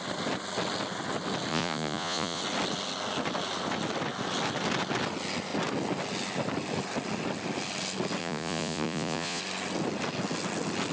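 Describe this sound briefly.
Hughes 269A piston-engined helicopter running close by, its main rotor beating rapidly over the engine's drone as it hovers and lifts off.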